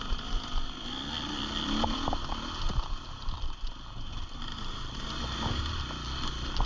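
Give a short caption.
KTM enduro motorcycle engine heard from the bike itself, revs rising and falling continuously as it is ridden along a rough dirt trail.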